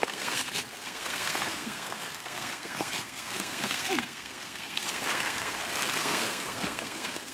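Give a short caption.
Dry, papery banana leaves rustling and crackling as they are pulled and pushed aside by hand, with irregular snaps and crackles throughout.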